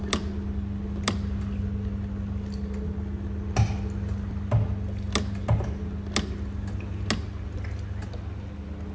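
A steady low mechanical hum with sharp ticks about once a second and a few duller knocks in between. This fits a small motor and ticking mechanism driving the figures of a nativity display.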